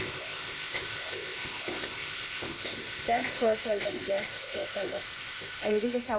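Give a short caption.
Diced potatoes and onions sizzling as they fry in a kadai (wok) for chowmein.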